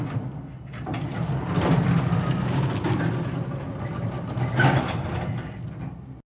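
BT OSE250 battery-electric order picker with long forks being driven: its electric drive motor humming and the truck running over asphalt, easing off briefly about half a second in and picking up again. A sharp clunk about four and a half seconds in, and the sound cuts off suddenly near the end.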